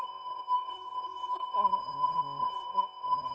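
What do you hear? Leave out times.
Censor bleep.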